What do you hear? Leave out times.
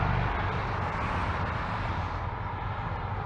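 Steady freeway traffic noise: cars and trucks passing at speed.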